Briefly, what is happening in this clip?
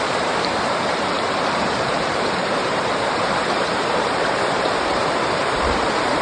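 A rocky stream running with a steady rush of water.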